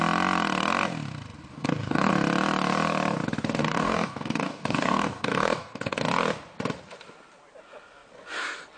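ATV engine revving in repeated bursts as the throttle is opened and shut while the quad climbs a steep rocky hill under load. The engine sound drops away about seven seconds in.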